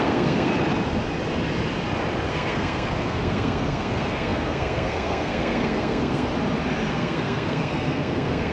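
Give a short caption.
Jet engines of a twin-engine Airbus A320-family airliner at takeoff power, running loud and steady through the takeoff roll and climb-out, with a whining fan tone.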